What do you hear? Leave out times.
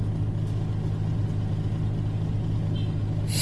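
Isuzu Erga Mio city bus's four-cylinder diesel idling steadily while the bus stands, heard from inside the cabin.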